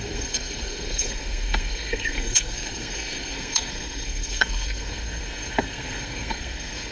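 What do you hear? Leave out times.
Liquid poured into a glass beaker on a stirrer plate.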